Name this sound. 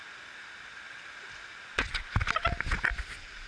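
water splash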